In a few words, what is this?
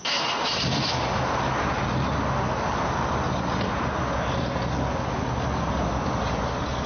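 car engine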